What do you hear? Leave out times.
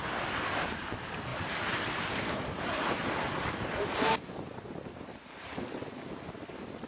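Wind buffeting the microphone over water rushing past a Morgan 30 sailboat's hull under sail.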